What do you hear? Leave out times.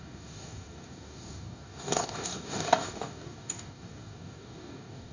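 Kitchen knife slicing through a lightly salted whitefish fillet and its skin onto a cutting board.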